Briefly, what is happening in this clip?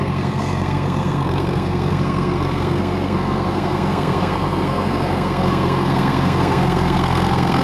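JCB 3DX backhoe loader's diesel engine running steadily while the front loader works soil.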